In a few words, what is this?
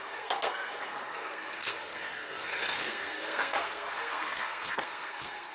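object handling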